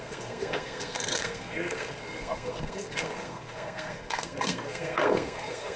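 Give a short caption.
Indistinct voices talking in the background, with a few sharp knocks and clicks from a yellowfin tuna being filleted on a wooden cleaning table.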